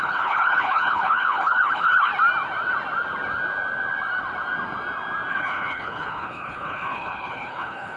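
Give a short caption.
Sirens of many police cars and other emergency vehicles sounding at once, slow wails overlapping with fast yelps.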